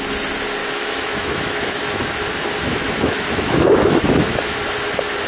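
Outdoor ambience: a steady low hum runs under wind on the microphone, which surges into a loud rough gust about four seconds in. A few light footfalls on pavement follow near the end.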